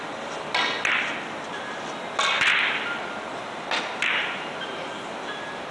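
Three pairs of sharp clicks, the two in each pair about a third of a second apart, each with a short ring: carom billiard balls being struck and clicking against each other on other tables in the hall.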